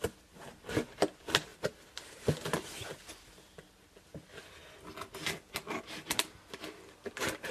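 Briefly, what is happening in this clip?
Scissors cutting and scraping at the tape and cardboard of a box being opened, with handling rustles and many irregular small clicks.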